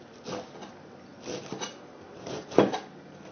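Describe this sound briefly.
Chef's knife cutting through raw cabbage and knocking on a plastic cutting board: about five separate chops.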